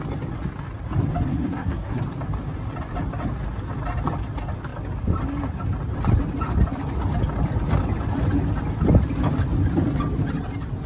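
A summer training rig pulled by a sled-dog team, rolling over a dirt and gravel road: a steady low rumble with scattered clicks and rattles.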